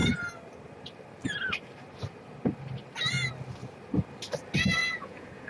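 Young kittens, about two and a half weeks old, mewing as they wake: four short, high-pitched mews spaced across a few seconds.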